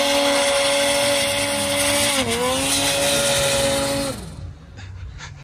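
Polaris Patriot Boost snowmobile's turbocharged two-stroke engine held at high revs as the sled pulls through deep powder. The pitch dips briefly and picks back up about two and a half seconds in, then falls away and fades near the end.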